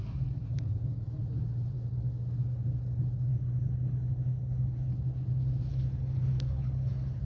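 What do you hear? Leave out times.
Steady low road rumble inside a car cabin as the car is towed with its engine off.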